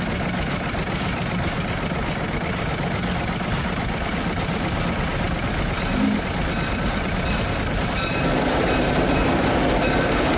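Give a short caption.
Shay geared steam locomotive running along the track, heard close to its engine and running gear as a steady mechanical clatter.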